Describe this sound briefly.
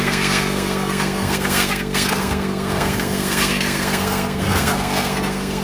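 Motorboat engine running at a steady speed, a constant drone with rushing noise over it.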